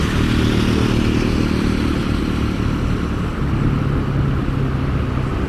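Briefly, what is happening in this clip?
Motorcycle engine running steadily while riding along a town road, with road and wind noise.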